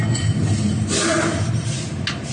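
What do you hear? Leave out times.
Handling noise as the hand pump's hose and fitting are worked against the gearbox under the minibus: a couple of sharp clicks and three short rushes of noise, over a steady low hum.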